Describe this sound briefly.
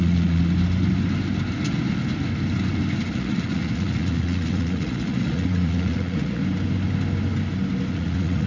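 Kubota M6040SU tractor's four-cylinder diesel engine running steadily under load, pulling a loaded trailer through mud.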